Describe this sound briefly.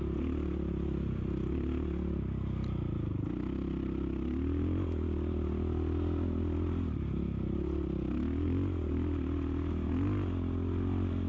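Off-road racing motorcycle engine running hard, its revs rising and falling again and again as the throttle and gears change.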